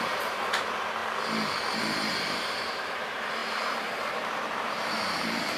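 A man snoring while asleep: slow breaths swelling every few seconds over a steady hiss.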